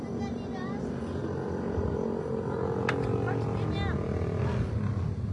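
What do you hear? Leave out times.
Steady low outdoor rumble.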